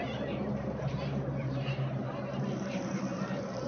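Steady low mechanical hum of a ropeway's drive machinery, with indistinct chatter of people around it.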